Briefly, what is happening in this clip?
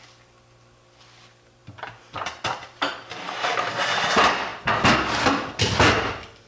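A wooden caster cart being turned over by hand on a concrete floor.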